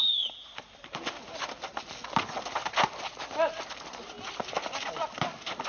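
A short, high whistle blast at the start, then a basketball bouncing and players' footsteps on a hard court as irregular knocks, with a few brief shouts.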